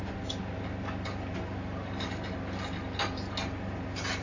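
Steady low machine hum, with scattered light clicks and scrapes from hands and a grooming tool working through a dog's coat.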